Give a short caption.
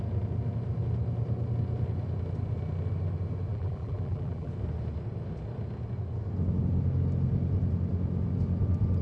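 Cummins ISL9 straight-six diesel engine of a NABI 40-SFW transit bus, heard from on board while the bus is under way.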